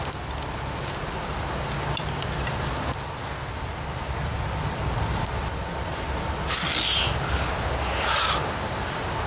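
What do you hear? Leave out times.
Small kindling fire burning in the slits of a split spruce log, with a few faint crackles and snaps.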